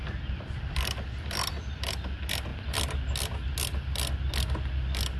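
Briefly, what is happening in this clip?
Ratchet wrench with a 10 mm socket working the nut on a car battery's negative terminal clamp.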